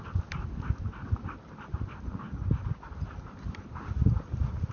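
Team of sled dogs running in harness, their panting breaths coming in a quick even rhythm, over irregular low thumps and rumble from the sled moving over snow.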